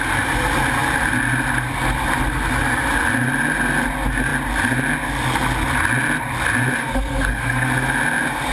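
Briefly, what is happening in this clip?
Demolition derby car's engine running loud through open exhaust stacks that stick up through the hood, its revs rising and falling over and over.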